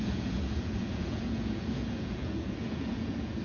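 Freight train cars, a covered hopper and tank cars, rolling past: a steady low rumble of steel wheels on the rails.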